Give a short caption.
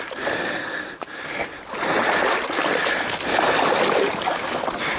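Wading through shallow marsh water and pushing through dry reeds and brush.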